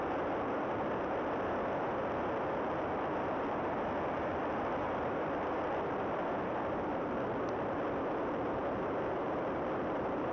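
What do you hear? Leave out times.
GE LM1500 industrial gas turbine running steadily, very loud and close, with no change in speed. Muffled, heard through a foam-wrapped microphone worn under a jacket.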